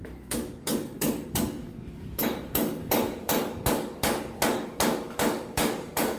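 Hammer striking a hand-held metal piece against a concrete beam, about three blows a second, each with a short metallic ring. The first blows are lighter, and they grow heavier about two and a half seconds in.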